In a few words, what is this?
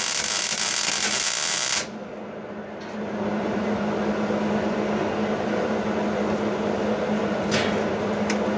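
welder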